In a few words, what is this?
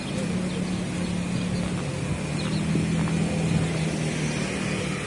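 engine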